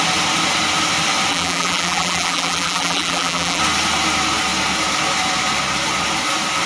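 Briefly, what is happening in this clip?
Sawmill band saw running steadily, a dense mechanical noise with steady tones, with a few sharp knocks of timber being handled.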